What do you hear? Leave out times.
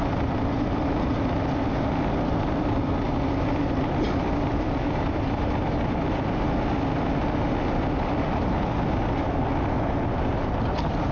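Motorcycle running at a steady cruise on the road, with its engine hum and heavy wind rumble holding level throughout.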